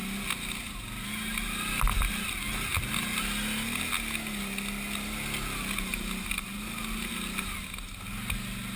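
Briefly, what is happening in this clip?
Can-Am 500 XT ATV's V-twin engine running hard uphill, its pitch wavering up and down with the throttle. Sudden loud knocks and thumps come several times as the machine jolts over the rough, rutted trail.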